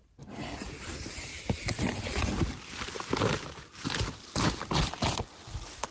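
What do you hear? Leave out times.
A tarp rustling and brushing right against the microphone as it is handled over the collection box.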